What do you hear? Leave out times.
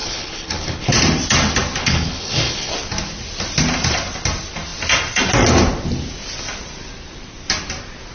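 White metal-reinforced plastic hose being pushed and twisted onto a metal tube of a clothes drying rack.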